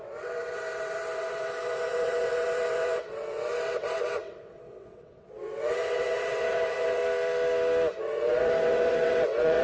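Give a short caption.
Steam locomotive chime whistles blowing long blasts. The first whistle sounds several notes at once.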